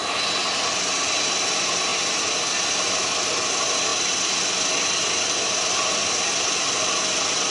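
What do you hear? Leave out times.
Twin-screw extruder rice production line running under power: a steady mechanical whir with a constant high, thin whine over it.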